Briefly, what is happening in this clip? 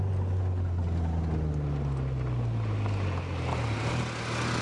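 Manual Toyota car engine heard from inside the cabin, running at steady revs while driving.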